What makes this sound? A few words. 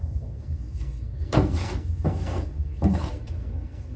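bench scraper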